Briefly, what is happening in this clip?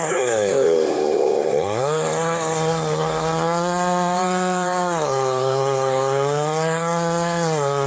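Two-stroke gasoline chainsaw at full throttle, ripping lengthwise through a log; the engine's pitch rises and falls as the chain loads and unloads in the cut.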